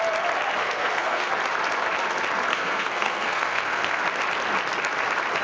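A large audience applauding, with steady dense clapping.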